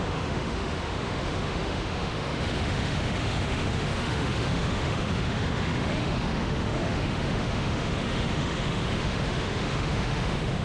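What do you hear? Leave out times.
Mountain torrent rushing through a narrow rock gorge.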